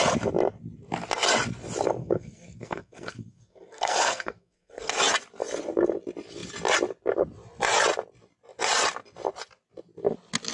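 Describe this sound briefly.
Green bell pepper being cut and pulled apart with a small knife.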